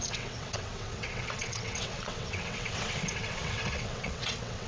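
A dog and a pet groundhog play-wrestling: soft scuffling and rustling with scattered light clicks, one sharper click about four and a half seconds in.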